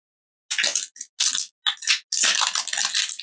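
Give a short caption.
Pokémon trading cards and their packaging being handled.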